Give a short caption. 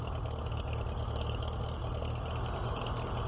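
Antique farm tractor's engine running steadily at an even idle, with no revving.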